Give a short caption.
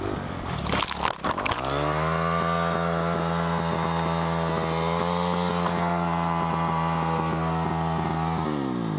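Dirt bike engine revving up and down.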